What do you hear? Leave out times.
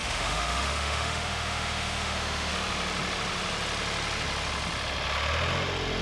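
1976 Ford 4600 tractor's three-cylinder engine running as the tractor drives, mostly steady.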